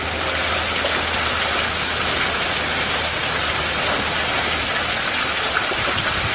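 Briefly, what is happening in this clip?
Hot-spring water spouting from a pipe on top of a boulder and splashing down the rock into the soaking pool: a steady rushing splash.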